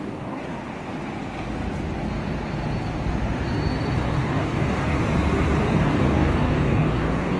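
Hino Selega highway coach's diesel engine pulling away from the bus bay and driving close past, growing louder as it goes by, heard through the shelter's glass.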